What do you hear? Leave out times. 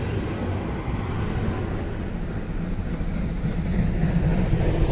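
Model trains running on a layout's track: a steady rolling noise of small wheels on rail.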